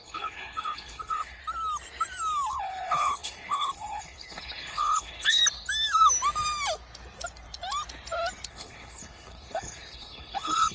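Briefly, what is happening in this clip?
Puppies whining and yipping in a string of short, high-pitched calls, one after another.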